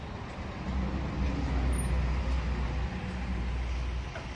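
Heavy diesel truck engine running, a low rumble that swells about a second in and eases off near the end.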